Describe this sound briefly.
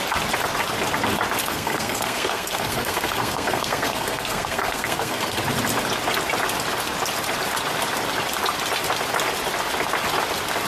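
Steady rain falling: an even hiss of rain with many small drop ticks close by and a few louder single drips.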